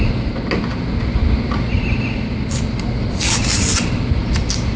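Decal backing paper rustling and crackling as it is handled and peeled off the vinyl, with a few sharp clicks and a louder crinkling stretch about three and a half seconds in.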